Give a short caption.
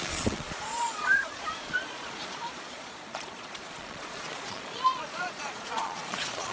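Low sea waves washing and breaking in shallow surf.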